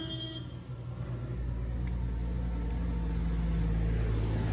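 Tractor's diesel engine running, speeding up about one and a half seconds in and holding at the higher speed.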